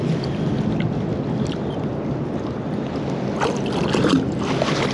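A fishing magnet on a rope being hauled through shallow river water, with water sloshing and a short burst of splashing about four seconds in, the loudest moment.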